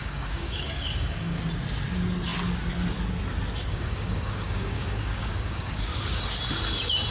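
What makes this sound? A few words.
spoons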